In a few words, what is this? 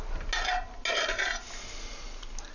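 clicks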